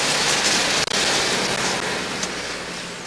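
Steady rushing outdoor noise with a faint low hum, dipping out briefly about half a second in and fading toward the end.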